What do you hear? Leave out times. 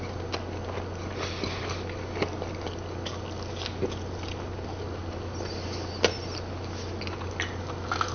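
Close-miked chewing of cheese-sauced fries, mouth sounds with many scattered sharp clicks and taps, some from a plastic fork working the fries.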